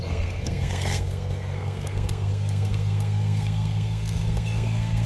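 A motor engine running steadily at idle, a low even hum, with scattered light clicks and a brief rustle about half a second in.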